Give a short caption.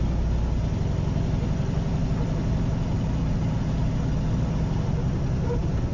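1967 Chevy II Nova panel wagon's engine heard from inside the cabin, running with a deep, low rumble.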